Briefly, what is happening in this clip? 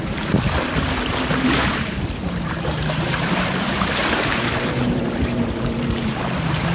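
Shallow lake water sloshing and splashing around children wading and playing with an inner tube.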